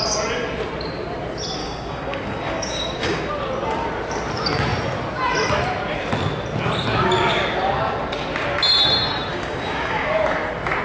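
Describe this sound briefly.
Basketball game in a gymnasium: the ball bouncing on the hardwood court and many short, high sneaker squeaks, over indistinct voices of players and spectators echoing in the hall.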